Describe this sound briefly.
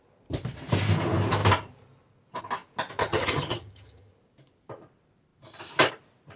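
A kitchen drawer sliding open and metal cutlery rattling and clinking as someone rummages in it for a knife and wooden spoon.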